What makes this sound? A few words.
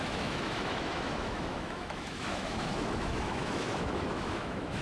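surf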